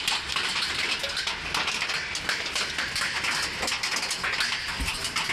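Heavy hail coming down hard: a dense, continuous clatter of hailstones striking, with many sharp individual hits over a steady hiss.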